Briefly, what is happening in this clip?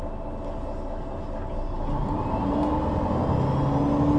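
Onboard sound of a MAN NL 263 city bus's diesel engine and automatic drivetrain.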